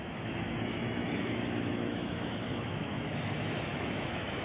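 A distant engine droning over steady outdoor background noise.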